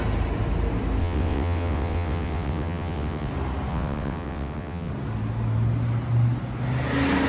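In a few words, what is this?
car tailgate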